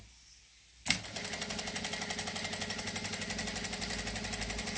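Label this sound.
sewing machine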